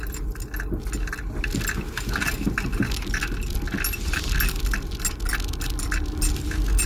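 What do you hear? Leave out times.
Car rolling slowly along a rough, unpaved alley, heard from inside the cabin: a steady low rumble with constant light jingling and rattling clicks from small loose objects shaken by the bumps.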